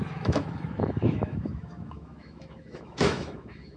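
A glass shop door with a metal push bar being pulled open, with clicks and knocks from the handle and latch, while the outdoor hum fades as the door swings shut. About two and a half seconds in comes one short, sharp thump, the loudest sound here.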